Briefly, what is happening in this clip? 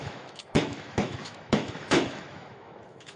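Rifle fire on a firing line: many sharp shots from several rifles at irregular intervals, some in quick succession and some overlapping, each trailing off in a short echo.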